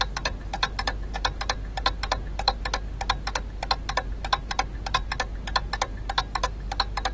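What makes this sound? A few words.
clock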